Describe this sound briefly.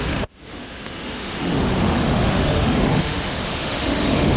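Waterfall roaring at close range, its spray pelting the camera in a loud, even rush of water.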